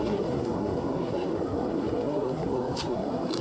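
Steady low rushing noise from the open beach, with a couple of sharp clicks about two and a half seconds in as the hard plastic emergency beacon is handled. No beeping or alarm tone comes from the beacon.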